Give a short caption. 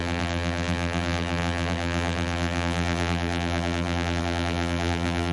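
A loud, steady engine running with a rapid knocking rattle.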